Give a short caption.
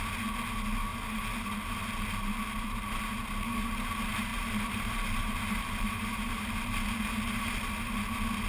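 BMW Z4 Coupé cruising at a steady speed, heard from a camera mounted on the outside of the car: a steady engine drone over low road and wind rumble, with no change in pitch.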